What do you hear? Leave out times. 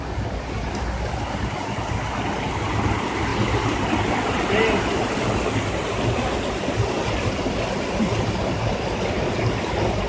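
Mountain creek running steadily over rocks and small cascades.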